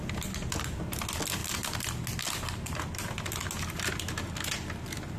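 Thin clear plastic clamshell punnet of strawberries crackling and clicking as it is handled and opened, a rapid, irregular run of sharp clicks that thins out near the end.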